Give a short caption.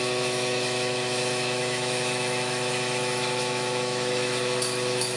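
Sunnen CV-616 vertical honing machine running steadily while honing a cylinder bore of a sleeved Subaru EJ25 boxer block: an even, unchanging mechanical hum.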